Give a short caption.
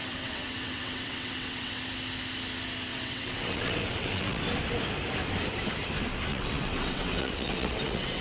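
South African Class 19D steam locomotive train on the rails.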